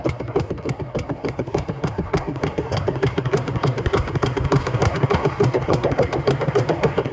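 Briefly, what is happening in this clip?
Miniature RC toy tractor running with a fast, even ticking chug.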